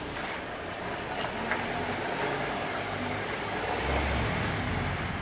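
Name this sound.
truck engine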